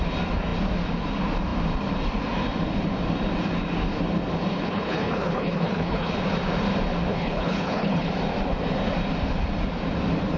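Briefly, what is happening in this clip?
Boeing 767-300's General Electric turbofan engines running at low taxi thrust as the airliner rolls slowly past: a loud, steady jet whine over a low rumble.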